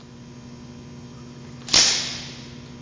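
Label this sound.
expandable baton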